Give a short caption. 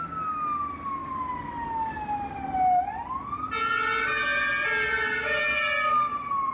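Fire engine wail sirens: each cycle rises quickly.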